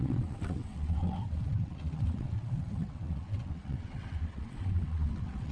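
Rumble of a moving vehicle on a rough road, heard from on board, uneven and strongest in the low end.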